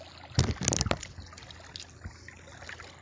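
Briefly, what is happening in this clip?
Water splashing and trickling irregularly as people work in the water with a fishing net, with a few louder knocks.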